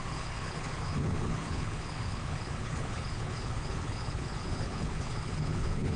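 Crickets chirping steadily in a night chorus, over a low rumble that swells briefly about a second in and again near the end.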